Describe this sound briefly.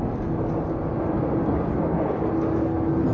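Running sound of a 455-series express-type electric multiple unit heard from inside the car.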